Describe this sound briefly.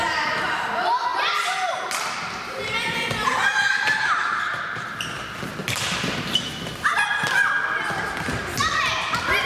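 Children shouting and calling to each other in a large, echoing sports hall, with scattered sharp clacks of plastic hockey sticks hitting the ball and the floor.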